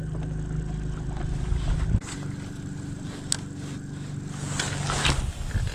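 A boat motor running with a steady hum that shifts slightly in pitch about one and a half seconds in, then stops near the end, with a few sharp knocks and scrapes against the boat in the second half.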